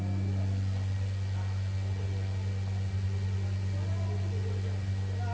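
A loud, steady low machine hum with no change in pitch. Voices talk faintly underneath.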